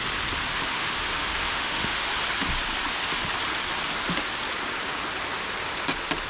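Small mountain stream cascading down a rock face, a steady rushing of water, with a few light knocks about halfway through and near the end.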